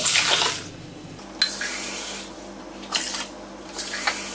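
Water being poured or run in several short spells, measuring out the cups of water for rice in a rice cooker.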